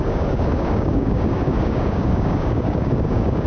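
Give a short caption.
Steady road and wind noise of a car driving in traffic, with wind rumbling on the microphone.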